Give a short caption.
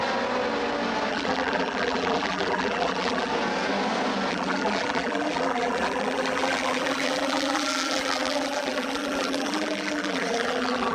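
A field of compact dirt-track race cars running at racing speed together, several engines overlapping at once, their pitches rising and falling continuously.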